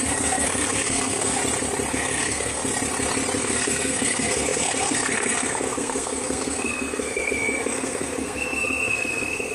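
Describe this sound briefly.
D20E diesel locomotive's engine running as it hauls a freight train past and away, fading steadily, with the wagons rattling.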